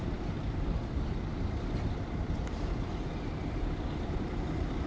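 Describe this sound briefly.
The car ferry Wawel's diesel engines giving a steady low rumble as the ship sails past close by.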